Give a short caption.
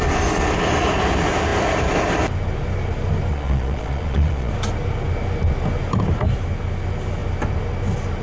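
Steady low rumble of the idling Prevost coach with its air conditioning running.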